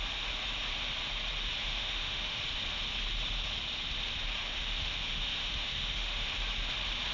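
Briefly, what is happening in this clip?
Steady wind and road noise from a motorcycle riding along a wet road, with tyre hiss off the wet tarmac and the engine faintly underneath.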